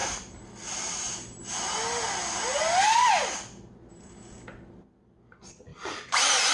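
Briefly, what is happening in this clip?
A Milwaukee M18 cordless impact tool is run free with no load in about five trigger pulls.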